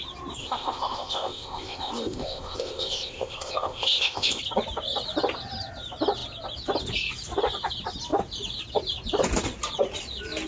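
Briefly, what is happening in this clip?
Young chickens peeping in a continuous high chorus, with many small taps as they peck at balls of feed mixed with maseca dough.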